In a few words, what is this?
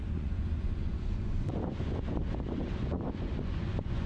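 wind noise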